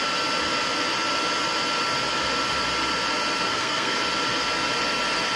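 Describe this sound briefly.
Handheld hair dryer running steadily on one setting, warming a tin of wax pomade to soften it. Its rush of air carries a thin, steady high whine from the motor.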